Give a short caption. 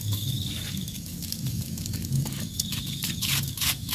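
Small wood fire crackling under a grilling pomfret, with scattered sharp pops and ticks, as the fish is basted with soy sauce.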